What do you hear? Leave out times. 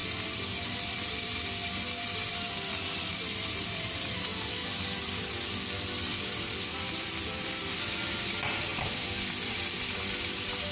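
Sausage, vegetables and rice sizzling in a hot frying pan as they are stir-fried, with sharp clicks of a spatula against the pan now and then.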